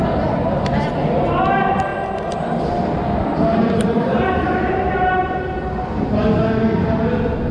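Indistinct voices of people talking, with a few sharp clicks in the first half.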